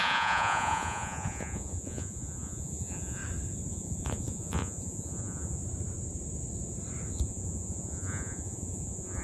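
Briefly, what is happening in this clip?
Steady high-pitched drone of crickets.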